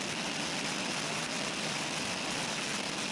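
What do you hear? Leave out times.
Steady, unbroken wind and road noise from a camera mounted on a road bike's handlebars while riding at speed.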